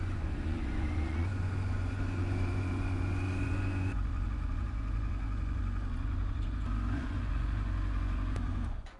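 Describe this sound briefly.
Kawasaki ZX-10R inline-four engine heard from the rider's seat, its revs rising and falling again and again as it pulls away and eases off at street speeds.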